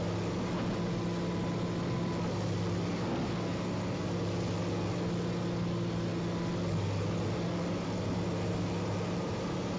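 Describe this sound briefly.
Komatsu tracked hydraulic excavator's diesel engine running steadily under load, with a high hydraulic whine that rises and falls as the arm and bucket move. A few dull knocks come through as the bucket works against the stone wall.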